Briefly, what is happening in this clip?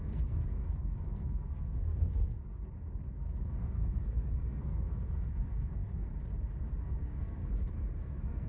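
A car driving: steady low rumble of engine and road noise.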